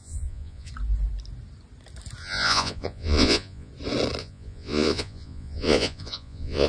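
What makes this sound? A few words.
chewing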